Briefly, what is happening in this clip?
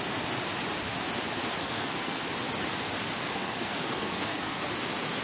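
Floodwater from an overflowing reservoir rushing fast down a rocky stepped spillway in white-water cascades: a steady, unbroken rush of water.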